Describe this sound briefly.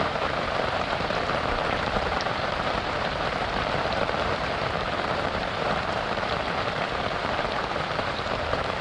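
Rain falling steadily on a river, an even, unbroken hiss.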